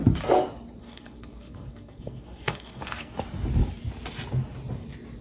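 Pokémon cards and a torn foil booster-pack wrapper being handled at a table: a brief louder rustle under half a second in, then faint rustling and small taps.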